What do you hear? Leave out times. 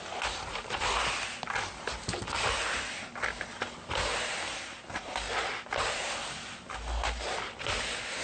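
Sticky lint roller rolled back and forth over foam floor mats, crackling and peeling as the adhesive sheet lifts off.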